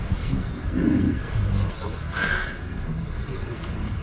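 A single crow caw about two and a half seconds in, over faint distant voices.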